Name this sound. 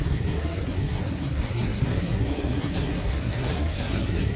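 freight train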